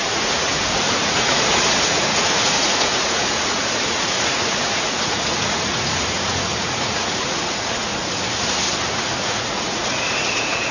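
1980 Casablanca Victorian ceiling fan running: a steady, even whoosh of air from its spinning wooden blades, with a faint low hum underneath.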